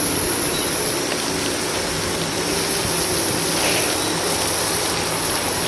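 Water spraying steadily from a garden hose nozzle up onto a long-billed corella's spread wings, a continuous hiss and patter of spray, with a constant high-pitched drone behind it.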